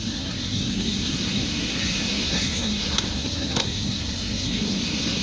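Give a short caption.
ATV engine running under way.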